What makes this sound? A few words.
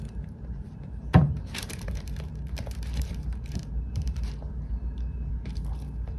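paper wrapper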